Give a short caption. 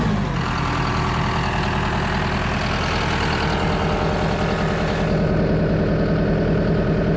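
John Deere 5085E tractor's four-cylinder diesel engine running steadily.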